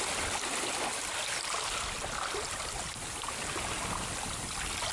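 Water splashing and sloshing as a small sailfish, held by its bill, moves in the water right beside the boat, with scattered small drips and splashes.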